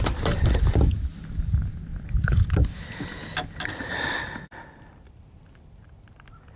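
A freshly caught bass flopping and thudding on the carpeted deck of a bass boat and being grabbed, with a string of low thumps and knocks for the first few seconds. After about four and a half seconds the sound drops suddenly to faint open-air quiet.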